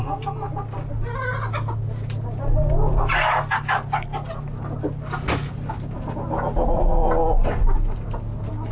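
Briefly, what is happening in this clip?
Laying hens clucking in bouts. Light clicks come throughout as eggs are gathered from the nest boxes into a wire basket.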